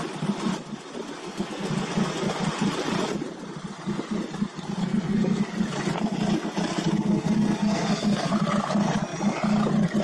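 Ford Zetec 2.0-litre 16-valve inline-four, fuel-injected and marinised as an inboard boat engine, idling steadily with its idle freshly tuned. It grows louder from about five and a half seconds in.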